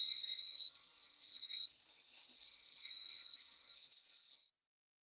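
Tea kettle whistling as its water boils: one high, steady whistle that wavers slightly in pitch, grows louder about one and a half seconds in, then cuts off abruptly near the end.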